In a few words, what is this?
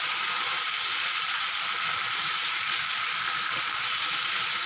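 frying pan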